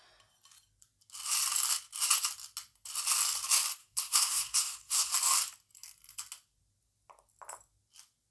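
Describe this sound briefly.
Small metal charms rattling in a round metal tin.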